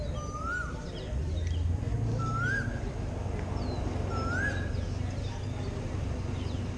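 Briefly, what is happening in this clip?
Birds calling.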